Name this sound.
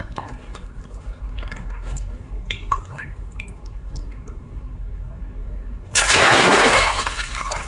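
water balloon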